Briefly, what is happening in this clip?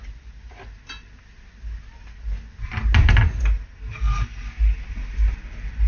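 Wooden spoon scraping and knocking against a nonstick frying pan as food is scooped out onto a plate, with a few clinks.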